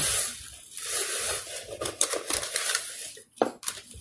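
Plastic shopping bag and paper crinkling and rustling as items are handled. A short squeak comes at the start, and two sharp clicks come about three and a half seconds in.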